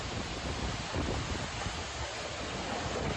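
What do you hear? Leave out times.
Heavy rain and strong storm wind, with gusts buffeting the microphone in uneven low rumbles.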